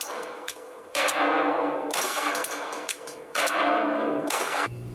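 A string of about a dozen Glock pistol shots fired at an uneven pace, each crack followed by a short ringing tail.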